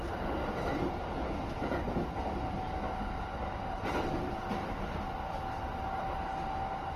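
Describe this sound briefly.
A local train running, heard from inside the carriage.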